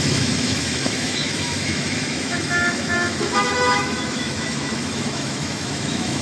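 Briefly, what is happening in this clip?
Street traffic on a wet road: a steady hiss of vehicles and tyres.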